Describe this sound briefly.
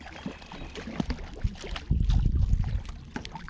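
Splashing and sloshing water with short knocks and rustles as a hooked fish thrashes at the surface beside a plastic kayak among reeds.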